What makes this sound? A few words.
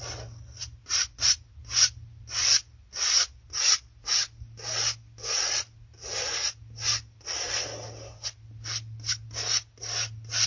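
paint strokes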